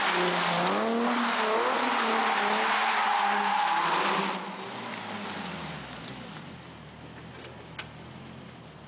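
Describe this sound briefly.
Infiniti G37's V6 with a custom exhaust accelerating toward and past, its engine note rising as it revs.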